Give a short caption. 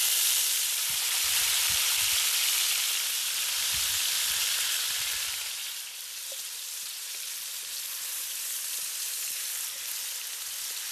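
Chunks of impala neck sizzling in hot fat in an enamelled cast-iron pot, browning over high heat.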